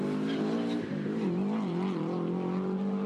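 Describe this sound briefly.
Subaru Impreza WRX STI rally car's turbocharged flat-four engine pulling hard away through several gear changes, its pitch climbing and dropping back with each shift.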